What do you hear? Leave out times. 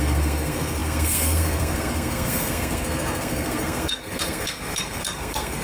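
A low steady machine hum.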